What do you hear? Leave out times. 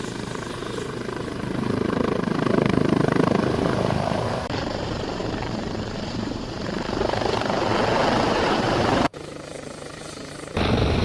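Helicopter rotor and engine sound running steadily, broken by several abrupt cuts.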